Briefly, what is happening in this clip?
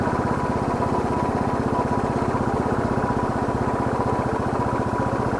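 Motorcycle engine running at steady revs while riding.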